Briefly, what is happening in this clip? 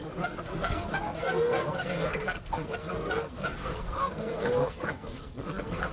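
A flock of Canada geese honking and calling in a dense, overlapping chorus.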